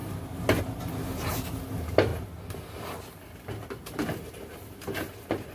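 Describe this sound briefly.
Wooden spoon stirring thick natilla in a non-stick pot: faint, irregular knocks and scrapes of the spoon against the pot.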